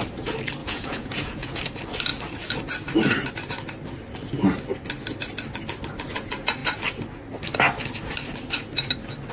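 Wooden chopsticks clicking rapidly against a glass bowl as food is shovelled into the mouth and chewed, with one sharper knock about seven and a half seconds in.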